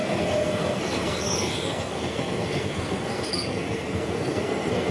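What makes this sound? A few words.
train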